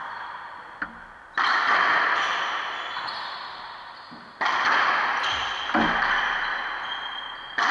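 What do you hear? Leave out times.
Racquetball being struck by racquets and slamming into the court walls, each hit ringing out in the enclosed court's long echo.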